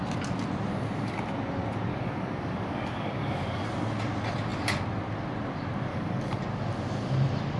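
Steady low background rumble, with a single sharp click about five seconds in.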